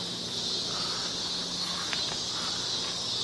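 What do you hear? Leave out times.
Steady chorus of insects, a continuous high-pitched trill that never lets up, over a faint low hum.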